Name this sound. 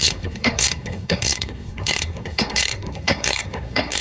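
ratchet wrench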